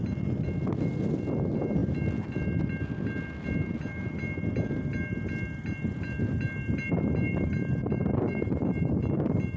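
Railroad crossing warning bells dinging in quick, even repeats, over heavy wind rumble on the microphone. The crossing is malfunctioning: its signals are active with no train coming.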